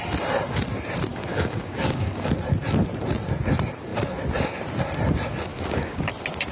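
A young mare trotting on the dirt footing of an indoor arena: a steady rhythm of hoofbeats with the noise of the horse's movement.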